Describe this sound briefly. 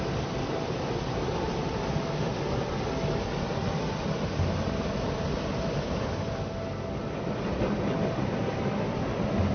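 Small waterfall of a mountain stream pouring over granite into a rock pool: a steady rush of falling water.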